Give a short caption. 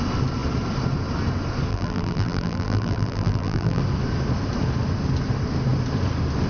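Jet airliner's engines at takeoff power heard from inside the cabin, a loud steady roar with the rumble of the wheels on the runway during the takeoff roll.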